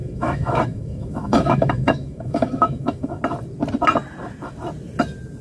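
A Briggs and Stratton mower engine's metal flywheel clinking and scraping against the crankshaft as it is turned by hand and set down so its keyway groove lines up with the groove in the crankshaft. The clicks come irregularly.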